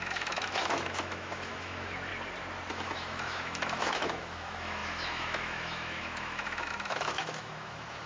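Clicks and light metallic rattles from a tilting trike-kit frame on a Honda Scoopy i as the scooter is leaned over by hand. They come in three short clusters about three seconds apart.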